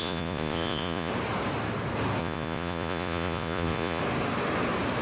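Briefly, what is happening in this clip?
Street traffic heard from a moving motorbike: a steady rush of wind and engine noise, broken by several short horn toots.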